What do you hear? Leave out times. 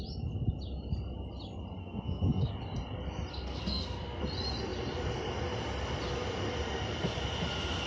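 Class 720 Aventra electric multiple unit pulling away from the platform and gathering speed. Its traction motors give a whine that rises in pitch, and the whole sound grows steadily louder.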